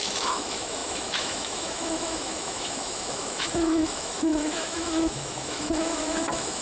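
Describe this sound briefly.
Insects droning steadily in one high, even tone. Over it come a few clicks and knocks, and short low pitched sounds in clusters.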